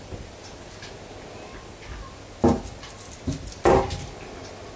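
Two sharp wooden knocks a little over a second apart, the second louder: a CZ 453's walnut rifle stock being set down on a table.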